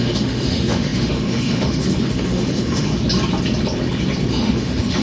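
Aquarium filter running: a steady trickle and splash of water with a low hum and a few faint drips.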